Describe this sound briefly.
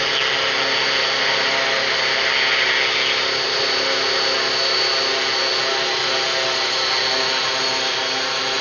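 Electric RC helicopter, an Align T-Rex 500 Pro with a four-blade Align rotor head, spooling up.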